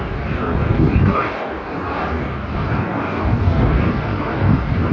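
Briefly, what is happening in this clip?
Jet engines of a departing Alaska Airlines airliner at takeoff thrust as it climbs out: a steady roar with a faint whine slowly falling in pitch.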